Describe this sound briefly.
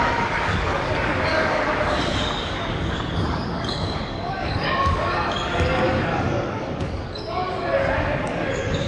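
A basketball being dribbled on a hardwood court, repeated bounces, mixed with players' and spectators' voices, all echoing in a large sports hall.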